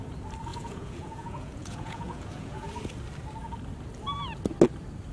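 Baby macaque giving short, thin, slightly rising cries, one about every second, with a louder call about four seconds in. Two sharp clicks follow just after it.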